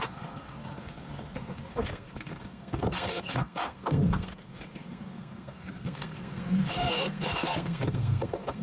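Carpentry work on a wooden wardrobe door frame: a series of sharp knocks and clattering taps on wood and metal hardware, with a dense run of knocks about three seconds in and a short noisy burst about seven seconds in, over a steady low hum.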